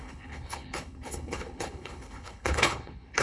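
Tarot cards being handled and shuffled in the hands: a run of light card flicks and snaps, with a couple of sharper ones about two and a half seconds in.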